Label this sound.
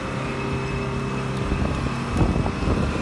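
bus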